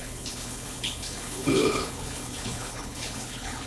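Shower running behind a drawn curtain: a steady hiss of water spray in a small tiled bathroom, with one brief louder sound a little under two seconds in.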